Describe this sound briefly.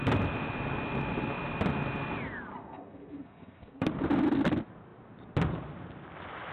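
A 250mm quadcopter's motors and propellers whining loudly from on board, the pitch wavering slightly as the throttle shifts.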